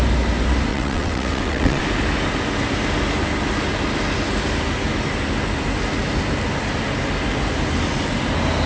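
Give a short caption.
Scania P340 truck's diesel engine idling steadily.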